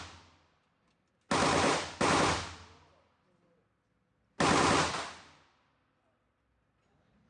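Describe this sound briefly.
Seven gunshots ringing out in an indoor shooting range, each trailing off in a long echo.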